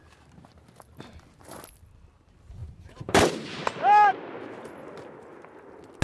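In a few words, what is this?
rifle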